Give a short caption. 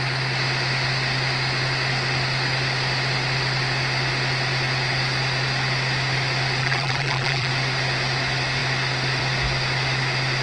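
3D printer's hotend cooling fan running steadily with the nozzle heated: an even whirr and hiss with a constant low hum underneath.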